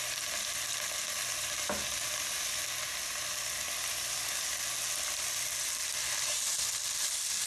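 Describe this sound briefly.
Diced tomato and chopped onion, garlic, green chiles and cilantro sizzling in a frying pan as the tomato is scraped in from a plate and stirred.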